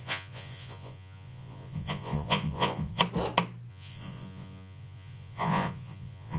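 Clicks and taps of a clear acrylic stamp block and ink pad being handled on a cutting mat, over a steady low hum. A quick run of taps comes one and a half to three and a half seconds in, and a few more near the end.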